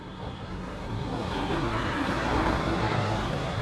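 Road traffic: a motor vehicle passing close by on the road, its engine and tyre noise swelling from about a second in and staying loud.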